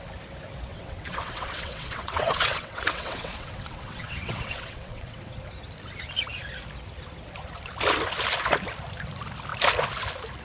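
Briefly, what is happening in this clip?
Splashing in shallow river water from a small hooked pike thrashing at the surface and an angler wading.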